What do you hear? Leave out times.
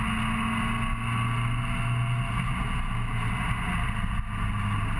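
Suzuki GSR600's inline-four engine running steadily while cruising, under a continuous wash of wind and road noise.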